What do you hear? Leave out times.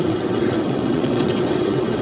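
Metal lathe turning a steel truck axle flange while a large twist drill in the tailstock bores out its centre, the drill cutting with a continuous grating noise and steady machine tones.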